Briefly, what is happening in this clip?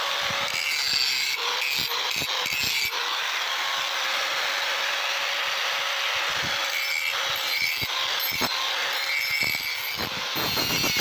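Handheld angle grinder with an abrasive disc grinding the steel edge of a billhook blade, running steadily, with the grinding growing harsher a few times as the disc bites harder.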